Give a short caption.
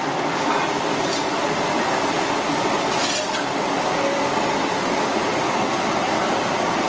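Dishes and cutlery clinking over a steady, even hiss.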